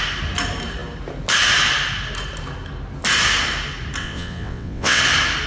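Loaded barbell striking the rubber gym floor three times, about every two seconds, between rapid clean reps. Each impact is followed by a metallic ringing from the iron change plates and collar clips.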